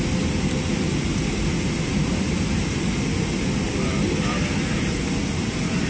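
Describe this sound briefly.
Cabin noise of a Boeing 777-300ER on its final approach: a steady deep rush.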